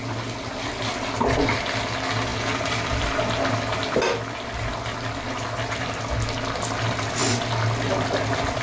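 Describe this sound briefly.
Rajma gravy bubbling steadily in a kadhai on the stove. Several sharp knocks and scrapes sound against it as a spoon scrapes ground paste out of a steel mixer-grinder jar into the pan.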